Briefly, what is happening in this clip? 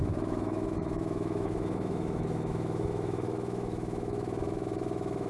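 Small Honda petrol engine of a radio-controlled lawn mower running steadily, fading as the mower drives away and growing louder again as it comes back.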